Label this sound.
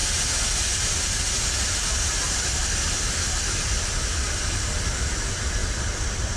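locomotive horn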